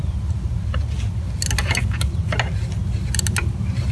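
Small hand ratchet clicking in short bursts of quick clicks as a starter mounting bolt is turned tight.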